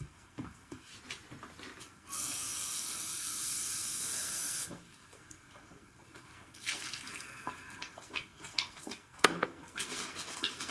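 Water poured from a bowl into the metal pot of a FreshTech jam and jelly maker: one steady pour lasting about three seconds. Light clicks follow, with a single sharp knock near the end.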